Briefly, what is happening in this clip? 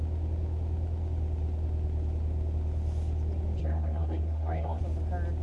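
2015 Corvette Stingray Z51's 6.2-litre V8 idling, heard inside the cabin as a steady low rumble with a faint steady hum above it.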